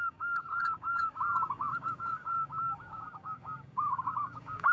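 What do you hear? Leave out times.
Zebra dove (perkutut) cooing.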